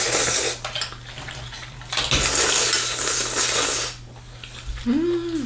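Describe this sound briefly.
Slurping of thick Neoguri ramyun noodles and spicy broth from a metal spoon.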